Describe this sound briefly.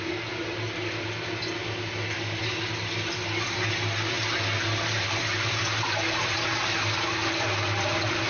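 A 15 kW basket mill running in a tank of liquid: a steady motor hum under the churning, splashing rush of the stirred liquid, which grows louder.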